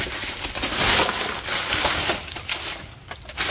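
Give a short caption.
Rummaging through trash in a dumpster: boxes and packaging being shifted and dropped, giving irregular knocks, clatters and rustling.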